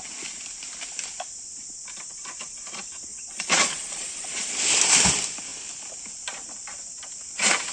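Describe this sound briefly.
Long-pole harvesting sickle cutting at an oil palm's crown.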